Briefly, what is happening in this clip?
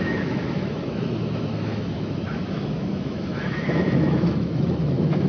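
Light single-engine plane's piston engine and propeller droning steadily, heard from inside the cabin, during the approach and landing.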